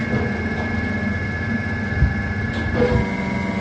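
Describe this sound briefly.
Electric motor and hydraulic pump of a 10-ton hydraulic press's power pack running steadily with a hum and a high whine.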